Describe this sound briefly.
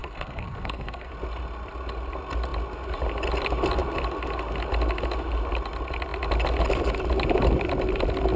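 Mountain bike rolling fast along a dry dirt trail, heard from a camera on the rider: a steady rush of wind buffeting the microphone over the rumble and rattle of the tyres and bike on the dirt.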